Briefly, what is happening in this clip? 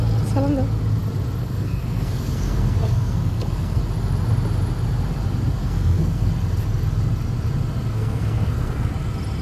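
Steady low rumble of a moving bus's engine and road noise heard inside the passenger cabin, with passengers' voices over it.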